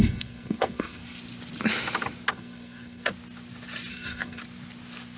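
A congregation leafing through Bibles to find a passage: a brief rustle of turning pages and scattered small clicks and knocks, with one low thump near the start. A faint steady hum lies underneath.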